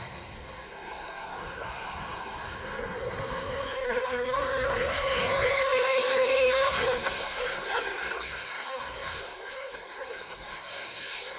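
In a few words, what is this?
nitro RC engine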